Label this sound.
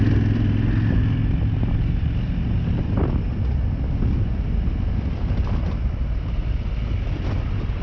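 motorcycle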